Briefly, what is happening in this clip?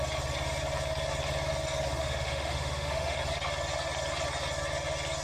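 Ursus C-330 tractor's two-cylinder air-cooled diesel running steadily while pulling a potato-planting implement through the soil, with a steady hiss over it.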